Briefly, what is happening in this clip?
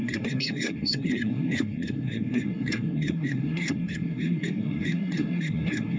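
A pair of peregrine falcons calling to each other during a courtship bonding display at the nest scrape.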